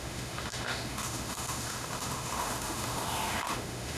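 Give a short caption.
Fingertips rubbing and peeling dried masking fluid off watercolour paper.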